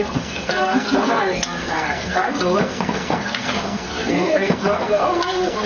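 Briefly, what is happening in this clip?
Stuffed crabs frying in oil in a cast-iron skillet: a steady sizzle, with a fork scraping and turning them in the pan.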